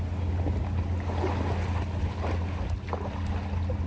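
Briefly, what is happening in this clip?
Steady low hum, with small waves lapping at a rocky shore and wind on the microphone.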